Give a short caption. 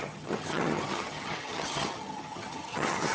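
Steady low hiss from the gas burner heating the oiled carbon steel skillet during seasoning.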